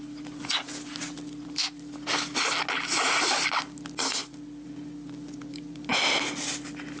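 Wet lip smacks, kissing and slurping mouth sounds against a fish-shaped Bungeo Samanco wafer ice cream sandwich: a few short sharp smacks, then a dense run of them in the middle, and a breathy burst near the end. A faint steady hum lies underneath.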